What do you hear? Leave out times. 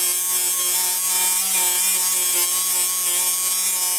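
Bench-mounted electric motor spinning a small arbor-mounted wheel, with a steady whine over a hiss of metal being worked on the wheel. The hatchet's cast aluminium handle and steel head are held against the wheel.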